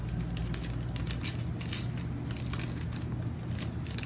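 A sheet of origami paper being folded and turned over by hand, crinkling in short scattered crackles over a steady low hum.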